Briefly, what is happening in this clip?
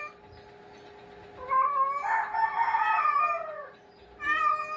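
Calico cat meowing repeatedly.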